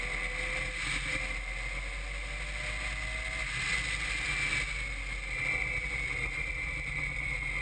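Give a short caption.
Caterham Seven's engine driven flat out around a circuit, heard from the open cockpit through heavy wind rush; its note climbs and falls repeatedly with the throttle and gear changes.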